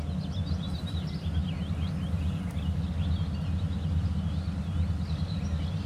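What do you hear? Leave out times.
Low, steady rumble of a 2TE10U diesel locomotive's 10D100 two-stroke opposed-piston engine running at a distance, with small birds chirping and singing over it.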